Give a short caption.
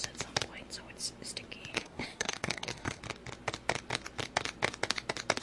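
Close-miked ASMR scratching and tapping.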